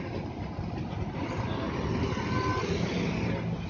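Heavy road traffic at a busy roundabout: city buses, cars and motorbikes running past in a steady rumble. A faint, brief high tone rises above it about two and a half seconds in.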